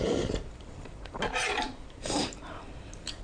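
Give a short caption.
Close-miked slurping of spicy ramen broth from a metal spoon and chewing noodles, in a series of short noisy bursts.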